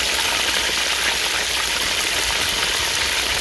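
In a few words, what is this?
deep frying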